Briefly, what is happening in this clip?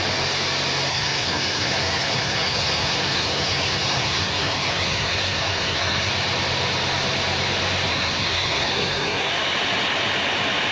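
Homemade bandsaw sawmill ripping a mahogany log into boards: a loud, steady hiss of the band blade cutting through the wood over a low machine hum.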